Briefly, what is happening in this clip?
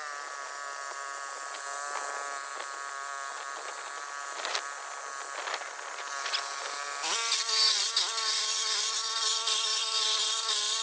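Walk-behind stump grinder's small gasoline engine running hard while its cutter wheel grinds into a tree stump, with a steady engine note under a hiss of chipping wood.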